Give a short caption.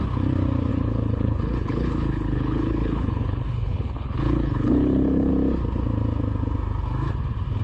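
Dirt bike engine running as it is ridden along a trail, the revs rising and falling.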